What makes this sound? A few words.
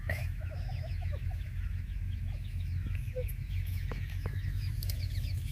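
partridge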